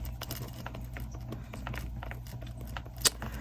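Pen writing on a lined index card: a run of faint scratches and small ticks, with one sharper click about three seconds in.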